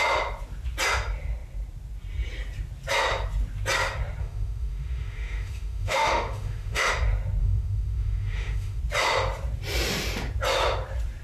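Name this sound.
breathing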